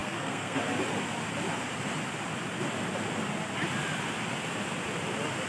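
Steady rushing of a waterfall cascading down over rock slabs, with faint voices of people in the background.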